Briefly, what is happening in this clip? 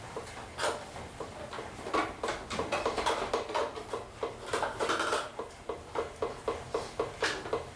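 A crow pecking at and knocking an orange plastic toy around in a plastic feeding dish.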